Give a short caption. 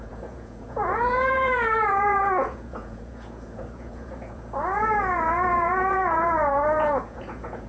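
Young tabby-and-white kitten crying in three long, drawn-out meows with short quiet gaps between.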